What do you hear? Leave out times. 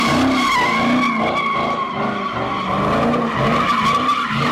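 A car spinning donuts, its tires squealing without a break while the engine is held at high revs. The sound is loud throughout.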